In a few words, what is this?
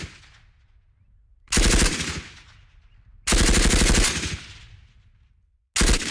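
sound effect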